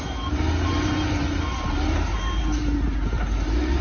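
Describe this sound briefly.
XCMG LW500FV wheel loader's diesel engine running steadily under load as it pushes and scoops earth with its bucket, with a heavy dump truck's engine alongside.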